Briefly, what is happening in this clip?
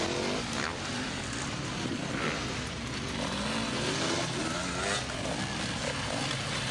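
Several enduro dirt bike engines running at low speed, with repeated short throttle revs that rise and fall in pitch as the bikes pick their way over a rough section.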